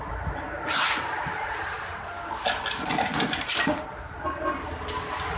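Handling noises from taking apart a plastic stand-fan base: a sharp knock about a second in, then a run of smaller clicks and knocks.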